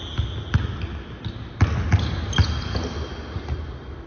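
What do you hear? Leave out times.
A basketball dribbled on a hardwood gym floor in quick, irregular bounces.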